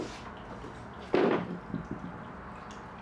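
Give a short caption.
Aquarium water trickling and dripping steadily.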